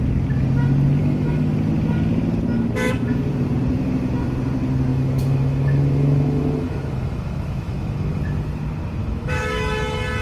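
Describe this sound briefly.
Busy road traffic: vehicle engines running and passing.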